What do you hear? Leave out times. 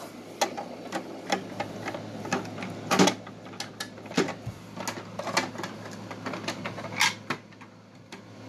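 Plastic toy garbage truck being pushed over a wooden floor and its parts worked by hand.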